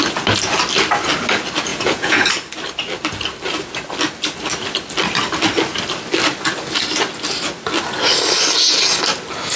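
Close-up eating sounds: chewing, with utensils clicking against dishes many times. Near the end comes a louder rushing noise that lasts about a second.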